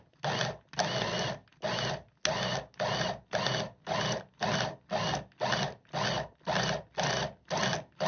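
Tescom THM321 hand blender running on its chopper attachment in short pulses, about two a second, each a brief whir of the motor and blade. The pulsing cuts cold butter and a little ice water into flour for pie-crust dough. The pulses stop near the end.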